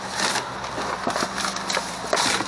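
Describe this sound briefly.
Plastic feed bag rustling and crinkling while being handled, with a string of sharp knocks and clicks from a plastic scoop and plastic bins bumping together.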